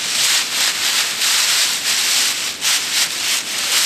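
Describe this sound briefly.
Dry grass rustling and scraping in repeated, irregular brushing strokes as hands press and tuck bundles of it into a shelter's thatched wall.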